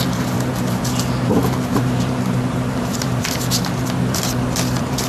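A deck of oracle cards being shuffled overhand by hand: soft rustling with scattered light clicks and taps of the card edges, over a faint steady low hum.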